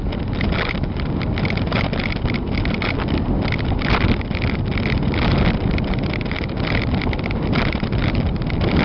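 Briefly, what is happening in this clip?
Wind buffeting the microphone of a bicycle coasting without pedalling, over a steady rumble from the tyres and road, with irregular clicks and rattles.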